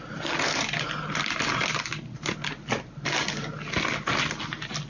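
Clear plastic parts bags crinkling and rustling as hands sort through them, with irregular crackles.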